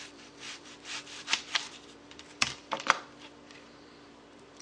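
Kitchen knife slicing through a whole onion on a cutting board: a run of short cutting strokes, with two sharp taps of the blade on the board about two and a half seconds in.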